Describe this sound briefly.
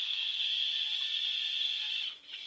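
Two small electric motors and their plastic gear train driving the paddle wheels of a K'nex toy boat: a steady high whine that drifts slightly in pitch.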